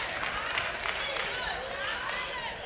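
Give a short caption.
A church congregation responding aloud: many voices calling out and talking at once in a steady crowd murmur, with no single speaker standing out.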